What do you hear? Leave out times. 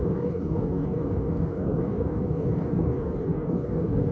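Steady in-flight cabin noise of an Airbus A321 airliner: a constant low rumble and rush of air with a few steady humming tones from the engines and airflow, unchanging throughout.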